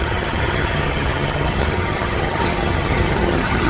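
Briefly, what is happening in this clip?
Road traffic: a steady low rumble.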